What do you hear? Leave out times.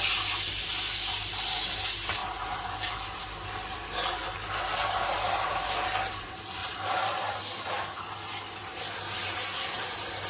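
Cold water running from a kitchen tap onto hot boiled potatoes in a stainless-steel colander in the sink, splashing steadily as they are cooled.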